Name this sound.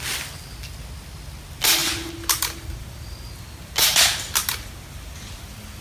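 air pistol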